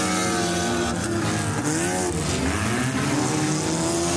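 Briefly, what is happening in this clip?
Several demolition-derby cars' engines running at once, revving up and down as the cars drive around a dirt arena.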